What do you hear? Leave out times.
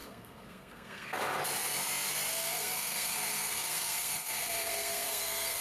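Stick (arc) welding on square steel tubing.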